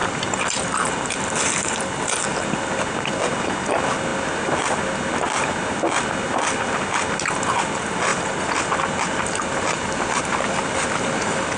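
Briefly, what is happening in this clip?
Close-miked chewing of chicken biryani.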